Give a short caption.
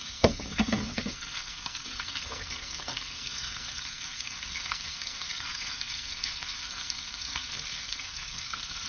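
Pejerrey fillets frying in olive oil and garlic in a pan, a steady sizzle.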